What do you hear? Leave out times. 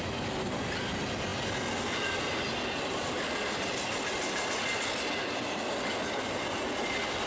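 Double-stack intermodal train of loaded container well cars rolling past at steady speed, wheels clattering on the rails with a faint high squeal from the wheels.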